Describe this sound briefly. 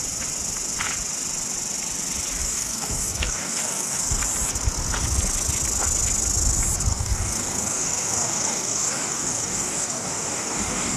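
A steady, high-pitched chorus of insects in coastal bush, with wind buffeting the microphone as an uneven low rumble that comes and goes.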